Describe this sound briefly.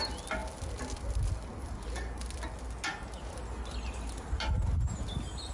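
Metal barbecue tongs clicking against the grill grate as sausages are turned on a gas barbecue: several sharp, separate clicks.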